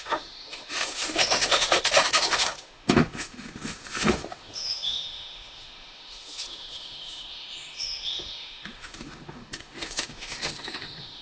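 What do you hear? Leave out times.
Plastic cutting plates, a thin metal cutting die and paper being handled and fitted together for die-cutting: rubbing and scraping, with a few sharp clicks and short high squeaks.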